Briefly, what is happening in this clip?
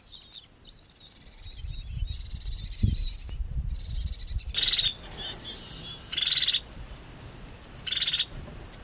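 Crested tit calling.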